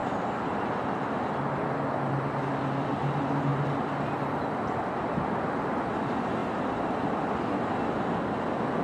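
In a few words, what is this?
subway train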